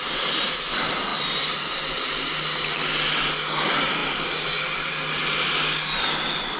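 Kyosho Blizzard RC snowcat driving over snow: a steady hissing whir from its electric drive and tracks, with a faint high whine that wavers in pitch as the throttle changes.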